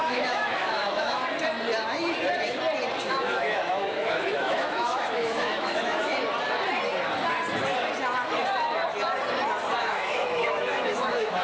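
Chatter of many people talking at once in a large room, their overlapping conversations blending so that no single voice stands out.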